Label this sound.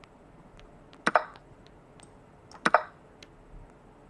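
click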